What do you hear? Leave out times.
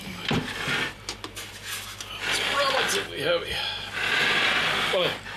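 The heavy case of an HP 1650A logic analyzer being turned around on a desk.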